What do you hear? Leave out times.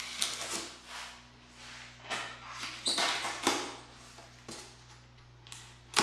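A knife slitting the packing tape on a cardboard box and the cardboard flaps being pulled open: a series of short rasping scrapes and rips.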